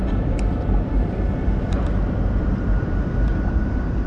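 Steady low outdoor rumble, with a faint thin whine that comes in about two and a half seconds in and a couple of faint ticks.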